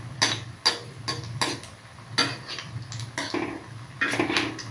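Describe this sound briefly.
Potato and corn flour patties shallow-frying in hot oil: a sizzle broken by irregular sharp crackles and pops, over a low steady hum.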